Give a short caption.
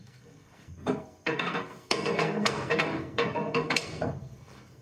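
Socket ratchet clicking in repeated bursts of rapid clicks as a bolt is tightened, stroke after stroke, with a few single sharp metal clanks.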